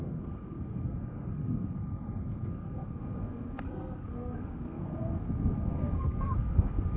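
Low, steady rumble of jet aircraft with a thin steady whine over it, and scattered voices in the background from about halfway through.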